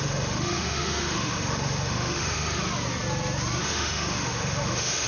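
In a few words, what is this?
engine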